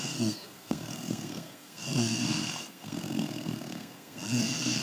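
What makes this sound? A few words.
dog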